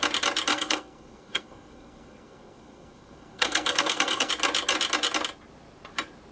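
Rotary decade switch of a Keithley 260 nanovolt source spun rapidly back and forth, giving two fast runs of detent clicks with a single click after each. Working the switch like this wipes its dirty contacts clean.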